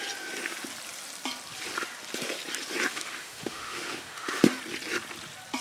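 Wooden spatula stirring and scraping a prawn and palm-sprout masala around a metal pot, the mixture sizzling in hot oil, with occasional knocks of the spatula against the pot, the loudest a little before four and a half seconds in.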